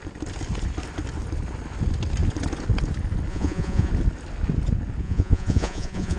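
Wind buffeting the camera microphone over the rumble and rattle of a mountain bike riding fast down a rocky trail, with a few sharp knocks as the wheels hit stones.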